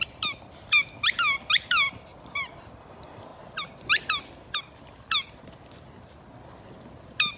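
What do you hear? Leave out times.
Orange rubber toy ball squeaking again and again as a dog chews it: short, sharp squeaks in irregular clusters.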